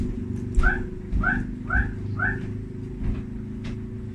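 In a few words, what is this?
animal call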